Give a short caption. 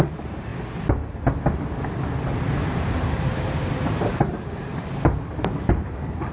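Aerial firework shells bursting in a series of sharp bangs, about a dozen, coming irregularly and often in quick groups of two or three, over a continuous low rumble.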